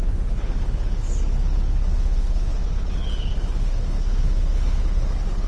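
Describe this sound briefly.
Steady low outdoor rumble with an even hiss above it.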